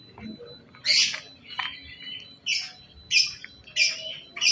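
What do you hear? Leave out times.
Birds chirping.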